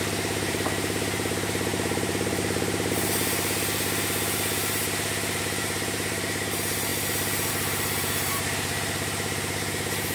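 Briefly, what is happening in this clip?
Sawmill band saw running steadily with a constant mechanical hum and hiss while sawing logs into beams.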